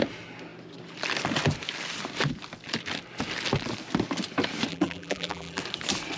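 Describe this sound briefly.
A large cardboard shipping box being opened by hand.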